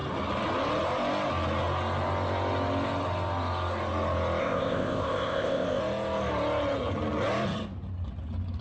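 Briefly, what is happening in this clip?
Drag-race car engines at full throttle, their pitch climbing and dropping through the gear changes as the cars pull away down the track.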